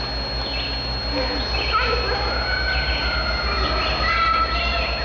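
Outdoor ambience of scattered bird chirps and faint distant voices over a steady low hum, cutting off just before the end.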